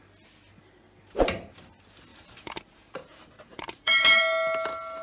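Metal cookware struck once, ringing with a bell-like tone that fades away over about a second and a half. Before it come a dull knock and a few light clicks of kitchenware being handled.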